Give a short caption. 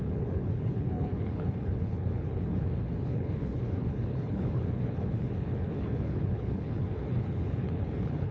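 Cabin noise over the wing of an Embraer 190 lining up and starting its takeoff roll: its GE CF34-10E turbofans run with a steady rumble and a rush of air.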